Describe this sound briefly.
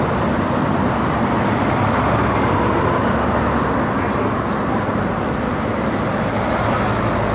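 City street traffic.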